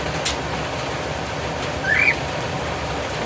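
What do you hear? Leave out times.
Steady hiss of light rain falling, with scattered sharp ticks of drops striking nearby surfaces.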